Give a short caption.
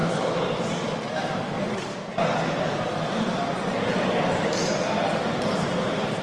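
Hubbub of many people talking at once in a large hall, a steady murmur with no single voice standing out.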